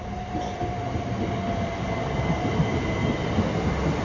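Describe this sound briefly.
Southeastern electric multiple unit running in alongside the platform and slowing.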